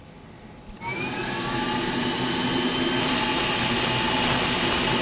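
A hot air rework station switching on about half a second in: its fan spins up with a brief rising whine, then blows a steady hiss that gets somewhat louder partway through. It is heating a phone-tablet motherboard to solder on a replacement capacitor.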